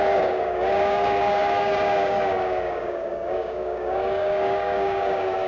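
Steam locomotive whistle of the Durango & Silverton narrow-gauge train blowing one long chord of several notes, sagging slightly in pitch about halfway through.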